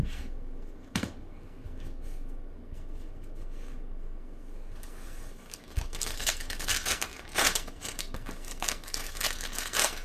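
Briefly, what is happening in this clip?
Scattered clicks and rustles of trading cards and foil wrappers being handled.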